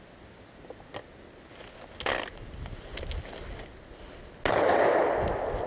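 An Astra model 850 12-gauge side-by-side double-barrel shotgun fires once about three-quarters of the way in, a loud sudden shot whose report hangs on and fades for over a second. A single sharp snap comes about two seconds before the shot, with a few faint clicks and rustles before that.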